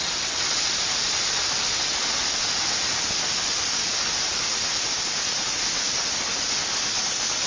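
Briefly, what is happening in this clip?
Panasonic robotic MIG welding arc burning with a loud, steady hiss.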